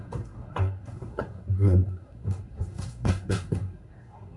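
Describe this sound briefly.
A hand spreading softened butter over a sheet of rolled-out dough on a stone counter: soft smearing with scattered light taps and knocks at irregular moments.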